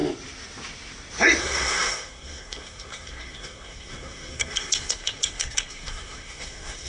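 Cattle being moved out of a barn pen. A short sudden blow with a hiss comes about one and a half seconds in, and a quick run of about eight sharp clicks follows in the middle.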